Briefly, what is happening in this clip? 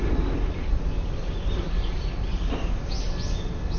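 Outdoor background sound.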